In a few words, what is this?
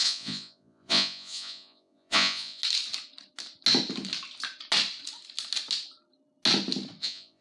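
tomahawk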